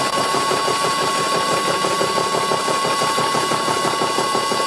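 80 mm Chinese shell-type face mill with APMT carbide inserts, spun by a vintage Karger lathe, face milling a steel block on a light 0.5 mm-deep pass. Each insert strikes the work in turn, giving a rapid, even hammering pulse over a steady high whine.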